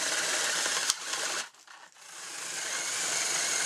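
Electric drill boring into a wooden branch with a spade bit, running steadily. A sharp click about a second in, then the drill stops briefly and spins back up to run again.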